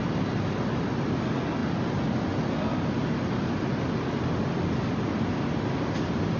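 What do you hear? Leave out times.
Steady, loud machinery noise in a forge shop, from the open-die forging press's motors and drive running between strokes, with no forging blows.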